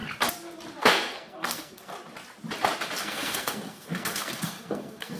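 Irregular sharp cracks and knocks of an indoor airsoft fight, shots and hits mixed with scuffling movement. The loudest crack comes about half a second in.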